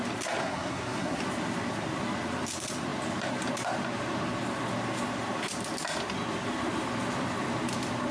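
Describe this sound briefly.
Kitchen scissors snipping through the shell of a cooked mud crab, a dozen or so sharp, irregular clicks and cracks over a steady background hum.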